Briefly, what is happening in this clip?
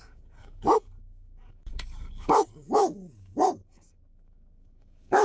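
A dog barking in loud single barks, about nine of them at uneven intervals.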